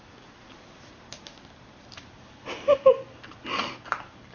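A person's voice: two short pitched sounds close together about three seconds in, then a short noisy burst, over a few faint clicks.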